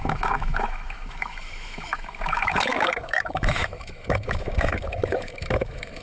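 Water sloshing and splashing at the surface, then going under about two and a half seconds in: muffled underwater bubbling with many sharp knocks.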